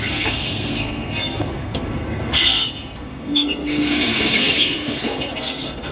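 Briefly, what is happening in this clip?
Class 47 diesel locomotive running past close by, its Sulzer twelve-cylinder diesel engine running steadily throughout. High-pitched wheel squeal comes and goes in several stretches as the wheels grind round curved track and points.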